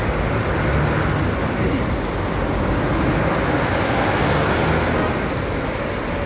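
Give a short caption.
Intercity coach's diesel engine running close by, a steady low hum.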